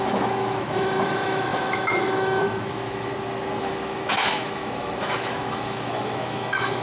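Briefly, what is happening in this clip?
Steady hum of a hydraulic press brake and shop machinery.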